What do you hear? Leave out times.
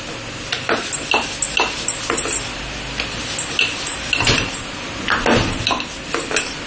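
Irregular clicks and knocks of a wooden rolling board and rolling pin as a floured ball of puri dough is pressed and rolled out.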